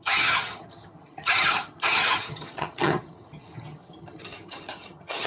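Small magnetic powered screwdriver running in several short spurts as it drives the tiny cap screws into a square patch-cable plug, with a sharp click about two and a half seconds in.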